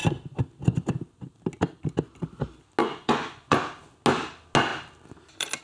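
Aluminium crankcase half of a Triumph Tiger Cub engine being seated on the other half. First comes a flurry of quick clicks and knocks as it is worked into place, then about five sharp blows roughly half a second apart, each with a short ring, as it is tapped down.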